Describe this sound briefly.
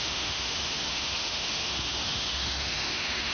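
Steady rain falling on the surrounding tiled roofs and street, an even hiss.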